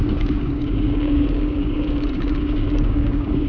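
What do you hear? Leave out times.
Steady rumble of wind on the microphone and tyre noise from a moving bicycle.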